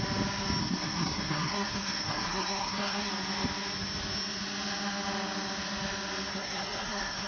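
Hexacopter with six Turnigy Park 450 brushless motors hovering low: a steady whir of motors and propellers made of several close tones that waver slightly in pitch. Wind rumbles on the microphone underneath.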